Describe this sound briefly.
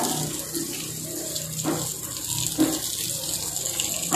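Water running and splashing.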